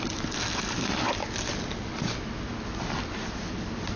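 Plastic-sleeved trading cards rustling and clicking as a hand flips through a box packed with them.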